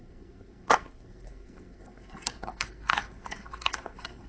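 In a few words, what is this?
dog chewing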